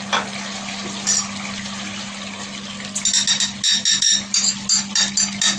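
Dry spices being tipped from a small glass bowl into a steel cooking pot: a quick, irregular run of sharp glassy clinks and taps starting about two and a half seconds in, over a steady low hum.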